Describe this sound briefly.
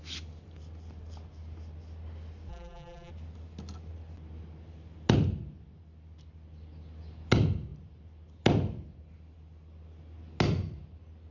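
A heavy cleaver chopping through a cow trotter's hoof and bone on a wooden log block: a faint knock early.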